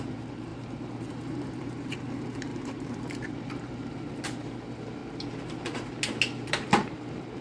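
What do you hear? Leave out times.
Ramen broth bubbling in a cast-iron skillet, with scattered pops and several louder clicks over a steady low hum.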